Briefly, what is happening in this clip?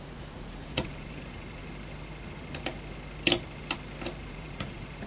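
Push-button combination padlock's metal buttons clicking as they are pressed in one at a time while the shackle is held under tension, feeling for which buttons bind.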